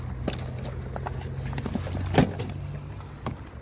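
Steady low hum of an idling car engine, with a few short knocks and one loud thump a little past halfway.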